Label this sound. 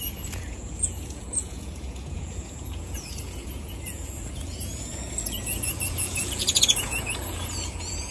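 animal calls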